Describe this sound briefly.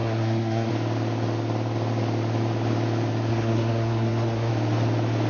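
An engine running at a steady speed, over the rush of fast-flowing floodwater.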